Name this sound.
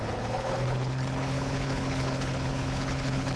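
aircraft engine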